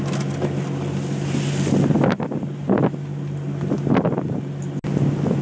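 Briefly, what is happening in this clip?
Fishing boat's engine running with a steady drone, with wind buffeting the microphone and several brief louder rushes of wind and water.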